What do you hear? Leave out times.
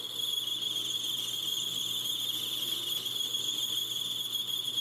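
Metal lathe cutting a small part, with a steady high-pitched squeal from the cutting tool.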